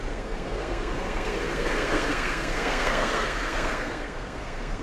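Street traffic noise: a passing vehicle's tyre noise swells up about two seconds in and fades again a couple of seconds later.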